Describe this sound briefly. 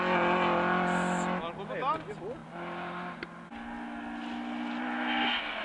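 Rally car engine running hard at high revs and changing pitch through gear changes and lifts, with tyre noise.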